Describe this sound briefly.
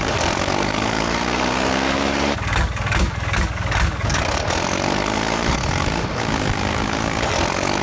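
Tractor engine revving in repeated surges.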